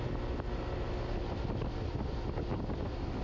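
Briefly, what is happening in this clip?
Yamaha NMAX scooter's single-cylinder engine running while riding.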